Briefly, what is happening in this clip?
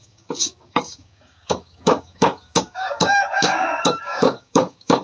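Stone pestle knocking and grinding in a stone mortar (cobek and ulekan), crushing chilies and garlic into a paste.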